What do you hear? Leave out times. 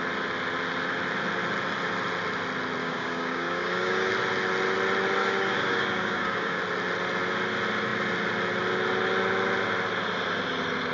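Rotax 582 two-stroke twin engine and propeller of a Buckeye powered parachute running steadily.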